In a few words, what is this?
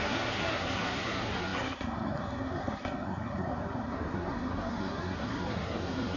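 diesel locomotive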